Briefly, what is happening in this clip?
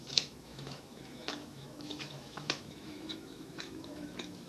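Close-miked ASMR chewing of a soft sonho, a Brazilian sweet fried bun filled with goiabada (guava paste): many short mouth clicks and smacks at irregular intervals.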